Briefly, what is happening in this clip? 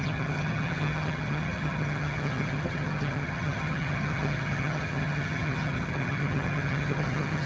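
Four-cylinder diesel engine of a Shibaura V52F 52-horsepower four-wheel-drive tractor running steadily under load as it tills a wet rice paddy. The sound grows gradually louder.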